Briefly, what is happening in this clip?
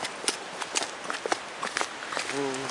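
Footsteps on a gravel path, walking at a steady pace, over an even background rush.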